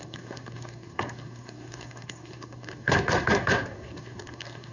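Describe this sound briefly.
Wooden spoon stirring penne through a thick cream sauce in a nonstick pan.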